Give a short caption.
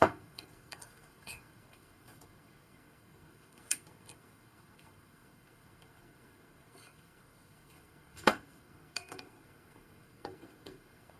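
Irregular metallic clicks, clinks and knocks from an old rotary twist switch and its metal housing being handled and worked loose, with its wires shifting. A few sharper knocks stand out.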